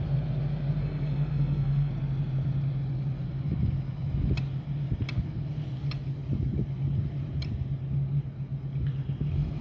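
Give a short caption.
Off-road 4x4 SUV engine revving under load on a steep climb.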